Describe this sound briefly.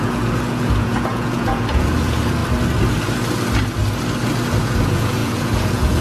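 Flaked salmon and onions sizzling in a frying pan as a spatula stirs them, with a steady low hum underneath.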